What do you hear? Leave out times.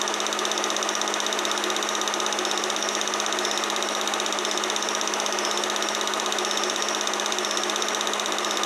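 Steady mechanical whir of a film projector running, an even clattering hum with a constant low drone underneath.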